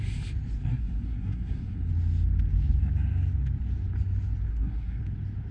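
Night street ambience while walking: a steady low rumble of distant traffic and air, with faint footsteps on the sidewalk about once a second and a brief hiss just after the start.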